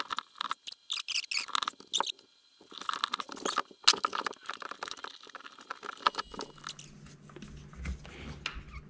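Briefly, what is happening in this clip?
A KitchenAid dishwasher's plastic pump and filter assembly and its tight rubber gasket being worked into the sump by hand. Plastic and rubber rub and creak in many small clicks and scrapes, in bursts with short gaps.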